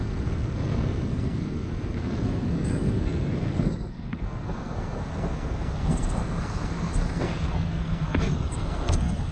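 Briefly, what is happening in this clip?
Steady wind rushing over an action camera's microphone, the airflow of a paraglider in flight.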